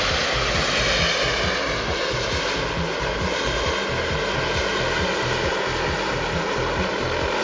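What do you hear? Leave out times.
Radio-controlled scale model helicopter flying with a sling load, its rotor and engine making a steady, dense noise whose pitch drifts slowly up and down.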